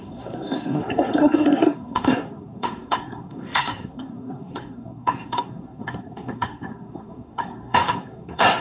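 A frying pan of steamed broccoli clinking and knocking against the sink as it is tilted to drain off the cooking water, in scattered taps and clatters. The loudest knock comes near the end.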